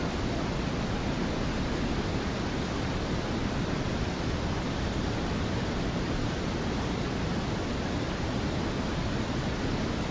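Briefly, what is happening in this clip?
Rushing water: a steady, even noise that stays the same throughout, with no distinct splashes or breaks.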